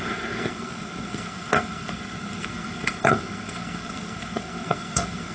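Sparse small metallic clicks and taps from tweezers and tools working the pins and parts of a Miwa VM88 cam lock being disassembled: about four or five separate clicks, the loudest about one and a half seconds in.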